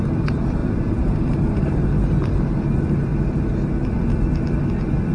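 Boeing 737-800's CFM56-7B jet engines running steadily, heard from inside the cabin as a low rumble with a held hum and a faint higher tone.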